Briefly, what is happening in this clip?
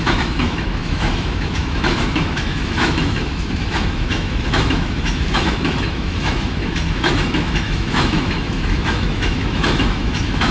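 Freight train of enclosed double-deck car-carrier wagons rolling past: a steady rumble of wheels with a continual clatter of clicks as the wheels run over rail joints.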